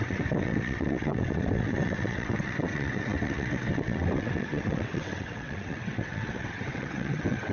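Motor vehicle on the road: a dense low rumble with irregular buffeting and a faint steady high tone above it.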